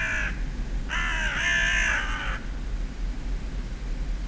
Pakalniai, Lithuania, in old oaks hollow
Old oak with burnt out hollow. I placed small microphones in the hollow to listen...crows flying overhead
Utenos apskritis, Lietuva, 2 November 2019, 15:30